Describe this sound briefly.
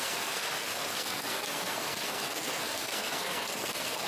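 A downpour of rain falling steadily as an even, dense hiss.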